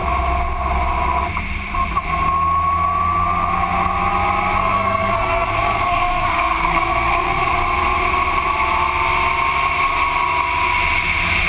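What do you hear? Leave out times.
Motorcycle underway at cruising speed, its engine running under a steady rush of wind and road noise. The engine pitch rises and eases off slowly a few times as the bike accelerates out of curves and backs off into them.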